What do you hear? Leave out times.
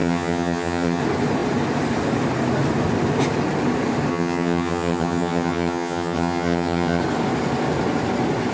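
Bus engine running steadily.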